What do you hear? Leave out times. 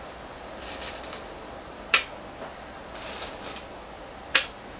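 Go stones being placed one at a time on a wooden go board, each landing with a sharp click, about a dozen at uneven intervals. Between the clicks come short rattles of stones being picked from the bowl.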